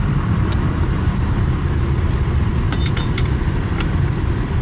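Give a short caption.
Vehicle engine idling steadily, with scattered clinks and taps from hands-on work on the tracked carrier's loose track and running gear.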